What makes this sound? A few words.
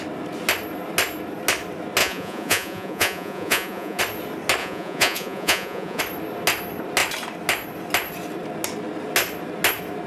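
forging hammer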